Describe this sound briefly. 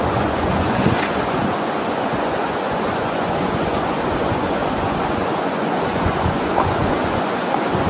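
River water flowing and rushing steadily.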